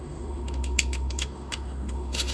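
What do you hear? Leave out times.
Short plastic clicks and taps as a Samsung phone's plastic motherboard cover is set onto the chassis and pressed into place.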